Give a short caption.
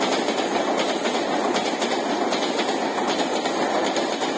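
Passenger train of coaches hauled by a WAP-4 electric locomotive running past at speed, a steady loud rolling noise with wheels clattering over rail joints.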